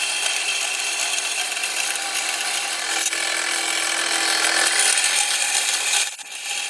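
Vertical bandsaw running faint and steady as it cuts thin sheet steel, with a brief drop in the sound about six seconds in.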